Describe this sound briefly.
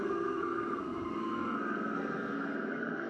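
The RC Leopard 2A4 tank's onboard sound module plays a simulated tank engine running steadily through its small speaker, shifting pitch a few times.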